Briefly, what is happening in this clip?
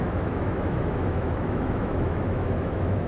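Steady low rumble of a moving vehicle, unbroken and even in level.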